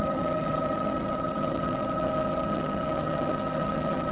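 Helicopter engine and rotor drone heard inside the cabin, a constant hum made of several steady tones over an even rumble.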